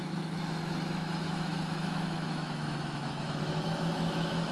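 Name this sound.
tractor engine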